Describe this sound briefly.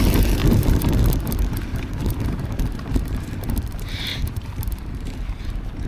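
Wind rushing over the microphone while riding a mountain bike, with tyre rumble and small rattles.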